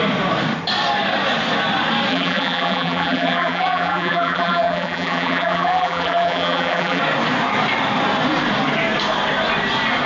Plumlovská, Bus Stop
VNITRUMILIMETRU
Its site-specific sound instalation. Sounds of energic big cities inside bus stops and phone booths in small town.
Original sound record of Roma by